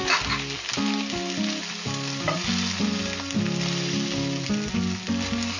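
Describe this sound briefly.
Beaten egg frying in a pan with diced ham, tofu and vegetables, stirred with a wooden spatula.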